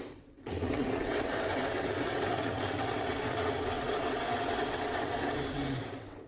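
Small countertop blender with a grey base and a cup-style jar grinding wet chilli-and-shallot spice paste. A few clicks come first as the jar is seated on the base. The motor then starts about half a second in, runs steadily for about five seconds and winds down near the end.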